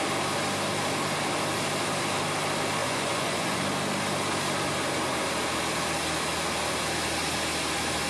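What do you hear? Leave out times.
Cessna 172's piston engine and propeller heard from inside the cockpit on the landing approach: a loud steady drone over rushing air.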